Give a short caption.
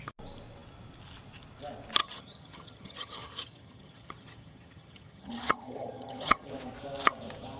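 Kitchen knife cutting through pineapple and knocking on a wooden chopping board.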